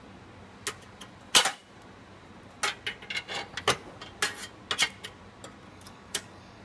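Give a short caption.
Light metallic clicks and clatter from handling the metal parts of a gas burner assembly, coming irregularly.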